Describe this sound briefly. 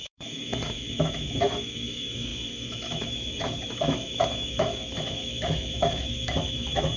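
Wooden spoon scraping and knocking against a cast iron skillet as charring egg yolks are stirred, in many short strokes, over a steady high chirring of crickets.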